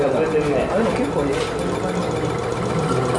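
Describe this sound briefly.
Shaking table running under a balsa-wood model tower: a fast, steady mechanical rattle.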